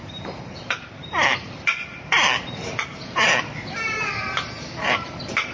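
Palm cockatoo mimicking a tokay gecko's 'tok-keh' call: a sharp click, then a harsh call about half a second later, repeated about once a second four times. A short warbling call comes in the middle.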